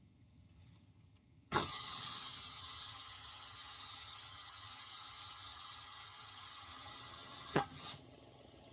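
Compressed air from an air-compressor line hissing loudly into a paint-filled rubber balloon for about six seconds, starting about one and a half seconds in, ending in a single sharp pop as the balloon bursts.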